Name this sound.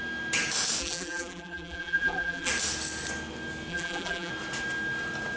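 welder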